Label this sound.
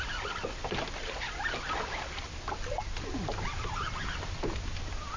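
trolling motor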